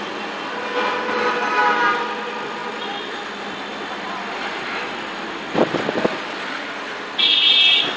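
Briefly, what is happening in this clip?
Busy street traffic heard from a moving vehicle: steady engine and road noise with vehicle horns honking several times.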